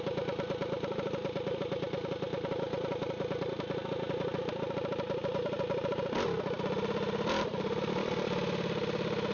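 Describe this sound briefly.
Mini bike engine running.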